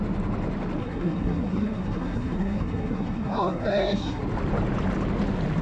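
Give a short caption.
Steady wind and sea noise around a small fishing skiff on open ocean, with a constant low hum underneath.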